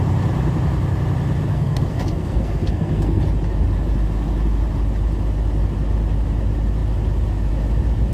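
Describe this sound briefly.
Heavy truck engine running at road speed with tyre noise on a wet road, heard from inside the cab.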